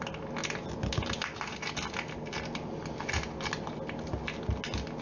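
Foil wrapper of a cream cheese brick crinkling as a knife cuts the brick in half and hands handle the foiled pieces: a run of small, irregular crackles.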